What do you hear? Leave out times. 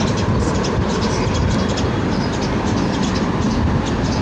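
KitKat wrappers of foil and paper crinkling and rustling in the hands as the chocolate fingers are unwrapped, in many small irregular crackles over a steady background hiss.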